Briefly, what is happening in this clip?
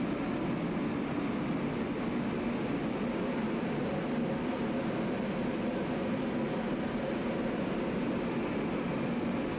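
A biomass wood pellet and sawdust burner running, its blower fan and burning flame making a loud steady noise with a low hum as it fires into a boiler furnace.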